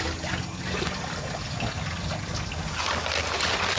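Water trickling from a lifted cloth keeper bag, then, about three seconds in, a loud, irregular splashing as live tilapia and water are tipped out of the bag into a basin.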